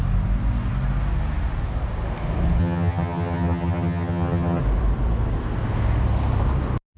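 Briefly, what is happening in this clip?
Road vehicle noise.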